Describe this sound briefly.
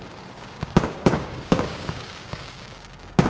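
Aerial fireworks display.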